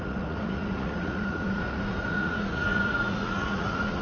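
Twin brushless electric motors and propellers of a Dynam Skybus DC-3 radio-control model plane in low flight: a steady whine over a hiss. The whine grows louder and shifts a little in pitch about halfway through.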